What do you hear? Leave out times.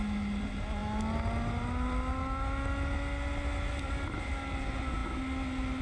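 Motorcycle engine running on the move.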